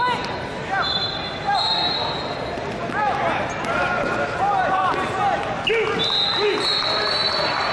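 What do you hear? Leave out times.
Echoing wrestling-tournament hall full of overlapping voices talking and calling out.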